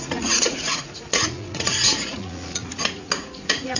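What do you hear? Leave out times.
A steel spoon stirring and scraping thick onion-tomato masala paste around a non-stick frying pan in irregular strokes, with the paste sizzling in hot oil.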